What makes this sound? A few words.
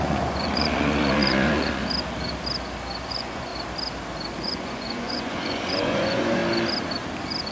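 locomotive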